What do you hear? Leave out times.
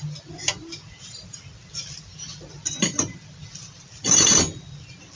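Steel pipe sections and fittings of a homemade oil stove clicking and clinking as they are screwed and fitted together.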